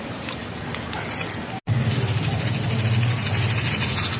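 Wooden stick pressing and stirring into clear slime covered in sugar, coffee granules and creamer powder, making a dense run of small crisp clicks as the grains crunch. A steady low hum sits underneath after a brief dropout about two seconds in.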